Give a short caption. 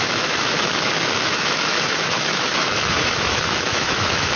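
Heavy rain falling steadily, a dense even hiss.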